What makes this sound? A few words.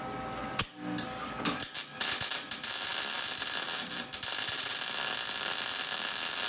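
welder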